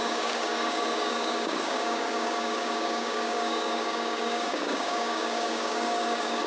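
A steady machine hum holding several pitches at once, with a few faint ticks.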